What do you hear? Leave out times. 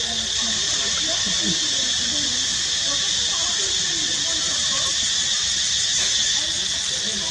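Steady, continuous insect chorus, a high even drone that does not let up, with faint voices in the background.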